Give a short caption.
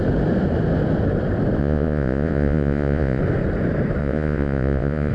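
Bajaj Pulsar NS200 single-cylinder engine running steadily while riding at cruising speed, mixed with wind rushing over the camera microphone.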